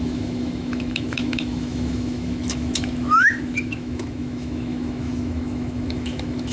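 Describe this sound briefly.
Rose-ringed (ringneck) parakeets calling.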